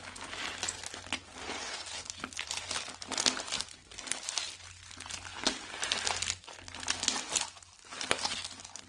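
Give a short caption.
Foamy slime being kneaded, folded and stretched by hand, giving a dense, irregular stream of sticky crackles and small pops.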